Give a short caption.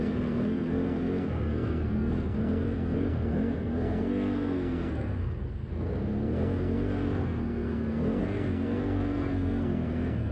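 ATV engine revving up and down under throttle.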